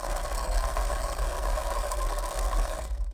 Sound effects > Objects / House appliances
A wacky wake-up alarm clock vibrating.